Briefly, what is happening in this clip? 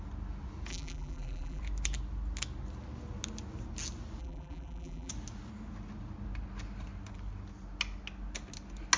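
Scattered light metallic clicks and taps of hand tools: a tool picked up from the bench and screws being driven into a scooter's gearbox cover. A steady low hum runs underneath.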